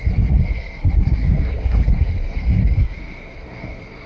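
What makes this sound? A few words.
cricket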